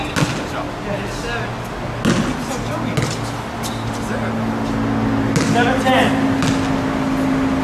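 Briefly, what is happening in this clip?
Basketball bouncing on an outdoor hard court during a pickup game: irregular dribbles and bounces with players' footfalls, and voices in the background.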